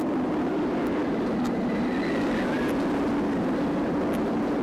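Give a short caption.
Roller coaster train running on its track: a loud, steady rumble.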